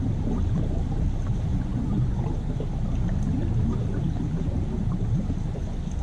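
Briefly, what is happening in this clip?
Flowing river water heard underwater through a GoPro's waterproof housing: a steady, muffled low rush with scattered faint ticks and clicks.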